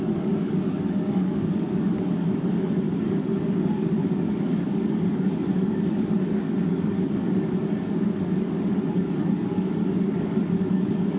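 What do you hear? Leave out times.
Steady low cabin hum inside a Boeing 757-200 airliner as it taxis, its jet engines running at low power.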